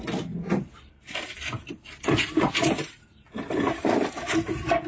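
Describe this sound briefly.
Irregular knocks, clatters and scrapes of wood pieces and concrete rubble being pulled aside by hand and prodded with a metal rod.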